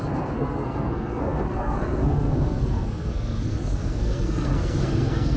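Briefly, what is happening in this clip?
City street ambience: road traffic running steadily, with passers-by talking.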